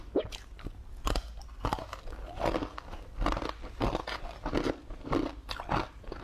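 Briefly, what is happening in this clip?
Close-miked mouth sounds of someone biting and chewing a dry, crumbly green powder block.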